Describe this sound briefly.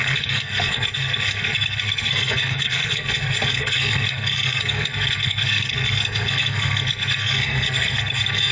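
Off-road race truck driving along a rough dirt course, heard from inside the cab: a steady engine drone mixed with tyre and chassis noise.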